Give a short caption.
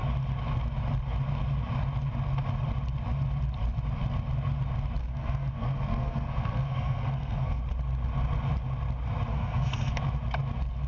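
Steady rush of wind and road noise on a bike-mounted camera while a road bicycle rides at race speed on wet roads, with a few faint clicks.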